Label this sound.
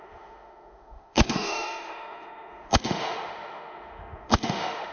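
pistol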